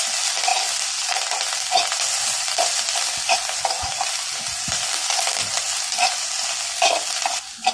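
Chopped onions with garlic and ginger frying in oil in a kadhai, sizzling steadily as they brown, with a spatula stirring and scraping against the pan in short clicks. The sizzle drops away near the end.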